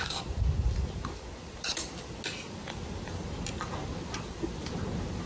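Irregular sharp clicks and taps of tableware and handling as a person eats at a table, tearing a piece of fried bread. There is a soft low thump near the start, and the loudest click comes about two and a half seconds in.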